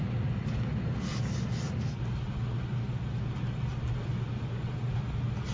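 Steady low background hum, with a few faint soft rustles of indigo-dyed cloth being wound onto a wooden hongdukkae roller, about a second in and near the end.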